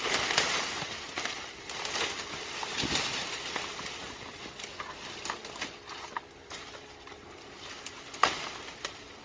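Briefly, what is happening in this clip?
Bamboo leaves and dry stems rustling heavily as they are pushed and pulled aside.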